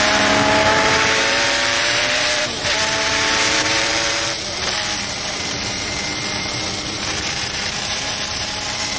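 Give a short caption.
Racing motorcycle engines at high revs. The pitch climbs through each gear and drops at each shift, again and again, with more than one bike's engine overlapping.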